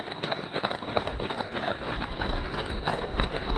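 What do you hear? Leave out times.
Footsteps of a large pack of runners on a paved road.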